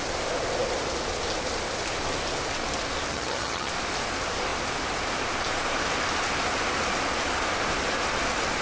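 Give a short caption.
Steady rain falling, with a few sharper drops now and then.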